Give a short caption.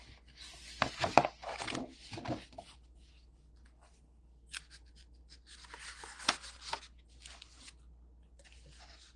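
Paper rustling and crinkling in short irregular bouts as sheets or cards are handled, with a few light knocks.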